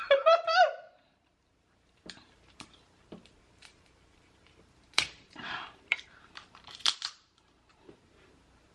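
Dungeness crab legs being cracked and pulled apart by hand, a scattering of sharp shell cracks and snaps with the loudest about halfway through and near the end, mixed with close-up eating sounds. A short wordless hum from the eater comes at the start.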